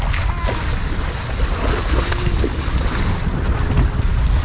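Wind buffeting the microphone over the steady rush and slosh of sea water beside a moving sailboat.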